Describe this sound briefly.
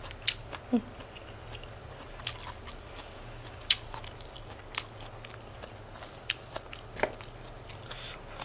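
Close-up chewing and biting of raw salmon and crisp romaine lettuce, with crunchy bites and scattered short sharp clicks.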